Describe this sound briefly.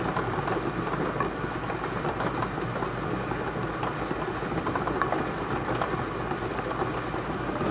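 Bingo ball blower machine running.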